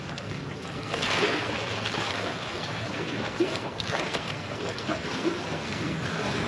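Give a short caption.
Small lake waves washing against a rocky shore, with wind on the microphone and a few small clicks.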